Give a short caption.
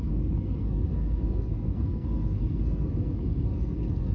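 Steady, even cabin roar of an Airbus A320neo on its descent to land, heard from a window seat over the wing: CFM LEAP-1A engine and airflow noise, deep and unbroken, with a faint steady hum above it.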